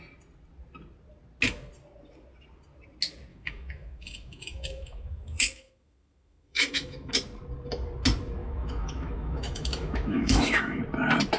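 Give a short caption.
A small hand tool scraping and picking at hardened glue around an LED in a Christmas village house casting.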